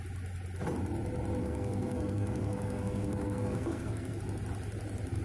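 LG WF-T7012EN top-loading washing machine running with a steady motor hum. A sharp click about half a second in is followed by a steady whine for a little over two seconds. The machine is running after its rusted lid-switch magnet, the cause of its dE error, was glued back in place.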